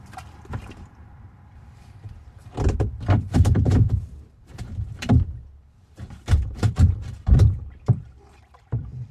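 Irregular knocks, bumps and rattles of handling against a kayak's hull and deck, carried straight to the kayak-mounted camera; they come in clusters, heaviest from about two and a half seconds in to near the end.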